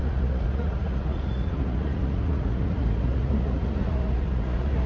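Diesel locomotive engine running steadily with a low, even hum, as the train is worked on the wye.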